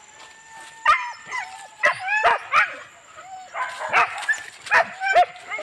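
Leashed boar-hunting dogs: a thin whine at first, then a quick run of sharp barks and yips from about half a second in, about a dozen of them.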